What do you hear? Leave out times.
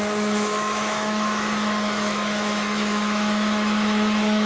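Corded electric orbital sander running steadily with its pad pressed against body filler on a car's front fender, a steady motor whine over the rasp of sanding.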